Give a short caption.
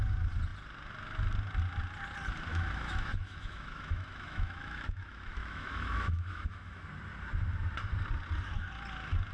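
Go-kart engine heard on board, revving up along the straights and dropping off into the corners, over and over, with a heavy low rumble underneath.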